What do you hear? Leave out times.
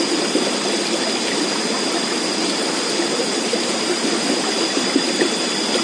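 Water rushing steadily along a small irrigation channel, an even, unbroken rush, with a few faint clicks here and there and a thin steady high tone above it.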